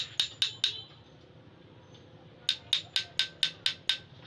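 Steel rod tapping metal on metal against a scooter's rear clutch and driven pulley assembly, quick ringing clinks about four a second. Four taps open, then a pause of about two seconds, then seven more.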